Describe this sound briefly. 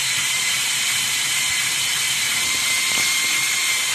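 Lego Technic 8258 crane truck's electric motor and plastic gear train whirring steadily with a ratcheting rattle as the crane works.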